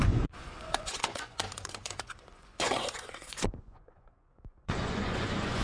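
Car tyre rolling slowly over things and crushing them, in quick cuts: a loud crunching of plastic bottles that stops abruptly, then a run of sharp little cracks and pops as a small object bursts under the tyre, then a steady crunching and snapping of lettuce leaves under the tyre.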